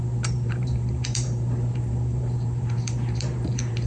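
Scattered small clicks and taps of tungsten buttons being handled and fitted onto a tungsten tri-spinner fidget spinner, with one sharper click about one and a half seconds in and a few more near the end, over a faint steady low hum.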